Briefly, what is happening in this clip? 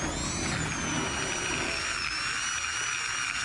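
Small high-speed power grinder whining while it grinds a little metal off the crown of a 57 mm motorcycle piston, to lower the engine's compression.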